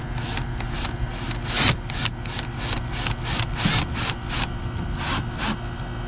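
Rhythmic rasping scrapes, about four a second, as a hole is worked into a kayak's plastic hatch latch for a mounting screw.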